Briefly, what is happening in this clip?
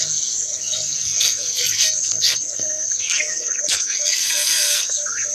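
Metal shovel scraping and knocking into a loose pile of biochar and sawdust as the two are turned and mixed, in short irregular strokes.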